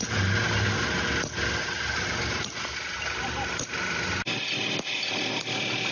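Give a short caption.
Sharp metal-on-metal hammer strikes on a drift against a truck differential pinion gear shaft, driving its bearing into place.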